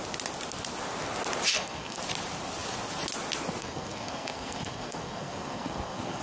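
Small campfire of tinder, twigs and spruce limbs crackling, with sharp irregular pops, one louder pop about one and a half seconds in.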